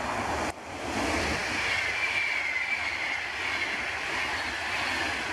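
Siemens EU44 Husarz electric locomotive and its Berlin–Warszawa Express coaches passing close by at speed: a loud rushing of wheels on rail, growing as the train nears. A high whine falls slowly in pitch while the coaches go by.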